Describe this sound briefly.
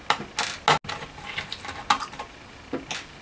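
Screwdriver undoing the small screws of a laptop's CPU and GPU heatsink: irregular small metallic clicks and taps.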